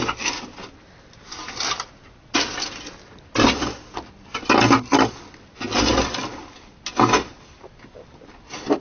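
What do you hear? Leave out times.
Shovel digging into dry, crumbly earth.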